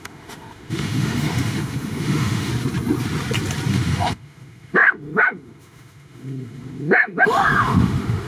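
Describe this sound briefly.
Animal calls.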